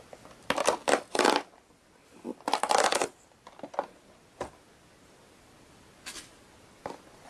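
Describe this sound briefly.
A cardboard snack box being handled and opened by hand: irregular bursts of paperboard rustling and scraping.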